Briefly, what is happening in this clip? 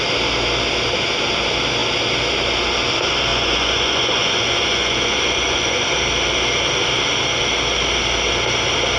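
Steady tape hiss from a cassette player playing back a stretch of recording with no voice on it, with a low hum underneath and a few faint clicks.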